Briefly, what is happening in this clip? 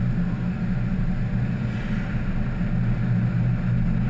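Steady engine and road noise of a car driving at a constant speed, heard from a dashcam inside the cabin.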